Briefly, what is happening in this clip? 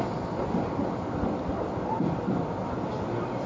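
Tobu Utsunomiya Line local train running slowly into a station, heard from inside the front car.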